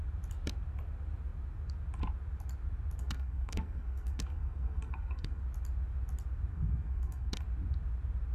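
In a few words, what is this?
computer mouse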